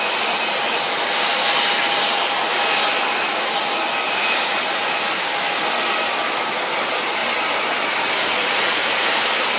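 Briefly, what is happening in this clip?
Steady jet engine noise of a four-engine Airbus A340-300 with CFM56-5C turbofans climbing away after takeoff: an even hiss with faint steady whining tones.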